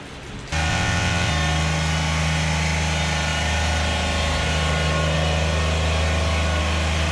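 Compact tractor engine running steadily at constant speed, coming in suddenly about half a second in.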